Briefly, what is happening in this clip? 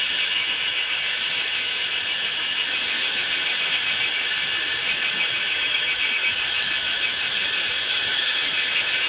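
Steady chorus of insects chirring.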